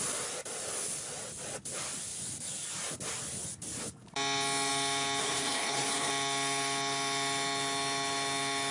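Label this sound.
spray gun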